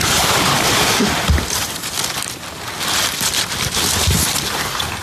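Rustling and crinkling handling noise, loudest in the first second and a half, with two dull thumps, one about one and a half seconds in and one about four seconds in.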